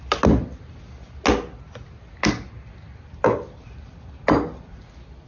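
Six sharp knocks, evenly spaced about a second apart, each dying away quickly.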